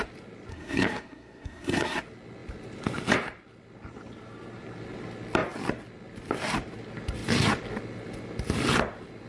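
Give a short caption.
Chef's knife slicing and dicing an onion on a granite countertop.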